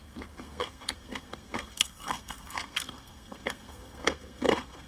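Close-up chewing of spicy boneless chicken feet, an irregular run of short wet crunches and clicks.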